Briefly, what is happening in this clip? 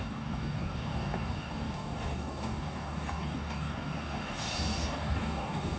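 CrossCountry Class 221 Super Voyager diesel multiple unit moving in the platform, its underfloor diesel engines giving a steady low drone. Three short high-pitched wheel squeals come from the flanges on the track.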